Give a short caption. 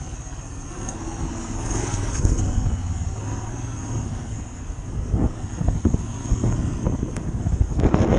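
Motorcycle engine running at low revs as the bike rolls slowly over stone paving.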